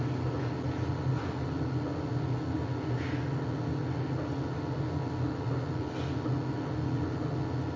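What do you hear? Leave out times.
Steady hum of a Weil-McLain gas-fired hot water boiler running, with a few faint clicks scattered through.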